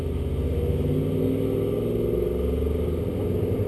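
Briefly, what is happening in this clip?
Pickup truck engine running as the truck crawls up a slickrock slope.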